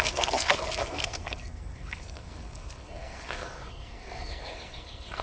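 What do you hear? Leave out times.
Water sloshing and splashing as a plastic gold pan is swirled and dipped in a tub of muddy water to wash down sluice-mat concentrate.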